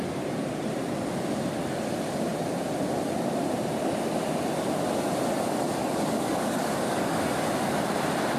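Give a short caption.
Hurricane-swell surf breaking and washing up the beach: a continuous rushing wash of waves with no distinct single crashes.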